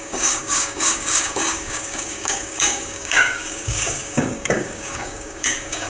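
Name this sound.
frying food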